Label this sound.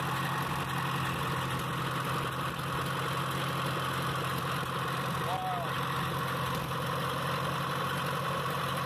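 tractor engine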